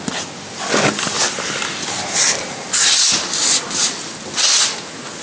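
Komondor puppy's paws scrabbling and rustling on a rug as it pushes along the floor: a handful of brief, faint scratchy rustles, the loudest a little past halfway.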